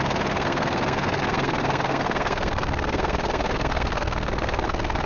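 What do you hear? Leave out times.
Steady drone of a helicopter's rotor and engine with rushing wind.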